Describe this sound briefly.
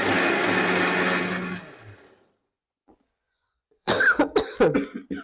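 Electric kitchen mixer grinder grinding a wet masala paste. The jar has a new blade and washer.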